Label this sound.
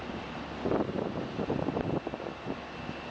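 wind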